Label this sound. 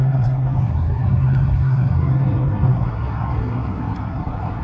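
engine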